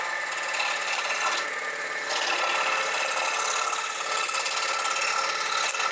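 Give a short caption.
Scroll saw running with its fine blade cutting through a thin wooden puzzle blank: a steady machine hum under the hiss of the blade sawing wood.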